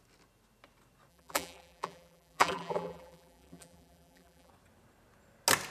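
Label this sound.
wiring connector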